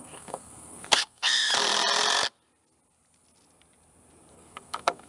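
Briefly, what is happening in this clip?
Cordless drill running in bursts, driving screws into a timber beam.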